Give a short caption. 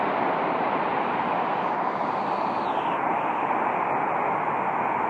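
Hurricane wind and driving rain: a loud, steady rush of noise.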